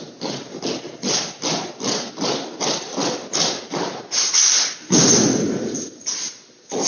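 JROTC armed drill team's unison stomps and rifle strikes on a gym's hardwood floor, a steady run of sharp knocks about three a second. About four and a half seconds in comes one much heavier impact that rings on in the hall before the knocking resumes.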